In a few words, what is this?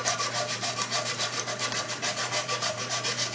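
sandpaper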